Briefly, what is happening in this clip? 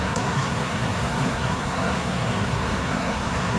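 Hot oil sizzling and bubbling steadily around strips of sal sev dough deep-frying in a pan, with a faint click or two.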